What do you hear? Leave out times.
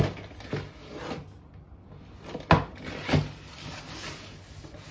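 Cardboard boxes being handled and turned over by hand.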